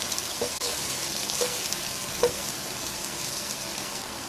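Chopped red onion, ginger and garlic sizzling in hot oil, stirred with a wooden spatula that knocks against the pot a few times, most sharply about two seconds in.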